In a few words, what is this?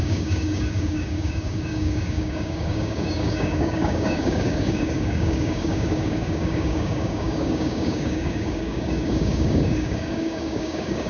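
freight train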